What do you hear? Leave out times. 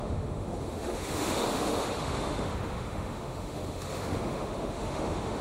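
Wind on the microphone and water washing, swelling a few times, over a steady low hum.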